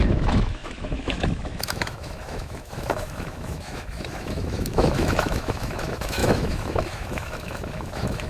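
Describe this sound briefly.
Mountain bike rolling over dry leaves and rocks on singletrack: tyres crunching through leaf litter, with frequent sharp clicks and knocks from the bike over rough ground.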